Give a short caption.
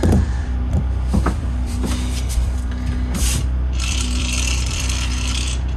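Handling noises from fishing line and gear by the ice hole.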